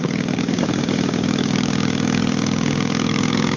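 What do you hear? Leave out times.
Harley-Davidson Nightster's 1200 cc V-twin running under way through Vance & Hines Big Radius exhaust pipes, heard from a car alongside.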